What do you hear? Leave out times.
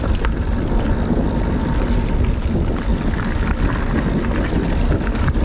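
Wind buffeting a GoPro's microphone on a mountain-bike descent, over the steady rush of knobby tyres rolling on a dirt trail, with the Scott Ransom full-suspension bike's chain and frame rattling over bumps.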